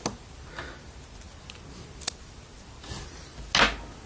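Small metallic clicks from a precision Phillips screwdriver working a tiny screw out of an iPhone 4 logic board, a few scattered ticks. About three and a half seconds in comes one much sharper tap, louder than the rest.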